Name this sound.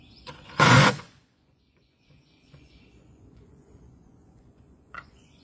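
cordless drill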